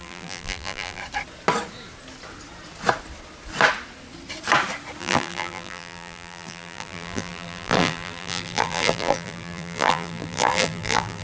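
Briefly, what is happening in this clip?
Knife blade chopping vegetables on a wooden cutting board.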